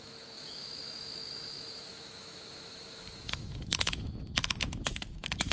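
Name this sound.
fire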